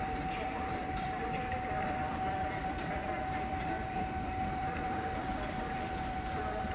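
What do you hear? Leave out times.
An electric commuter train (KRL) rolling slowly past, its wheels and running gear making a steady rumble. A steady high tone that never changes pitch sounds over the rumble.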